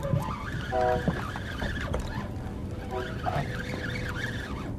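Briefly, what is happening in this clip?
Spinning reel's drag buzzing in spurts, its pitch wavering, as a hooked fish pulls line against the bent rod.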